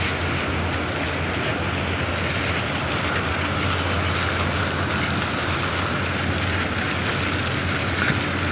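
Steady outdoor background noise: an even rushing hiss with a constant low hum underneath, with a few faint knocks near the end.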